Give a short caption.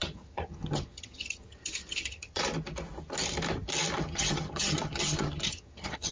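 Irregular clicks, knocks and light rattles of a plastic air filter housing and metal parts being handled and pushed onto the carburettor studs of a Honda GCV mower engine.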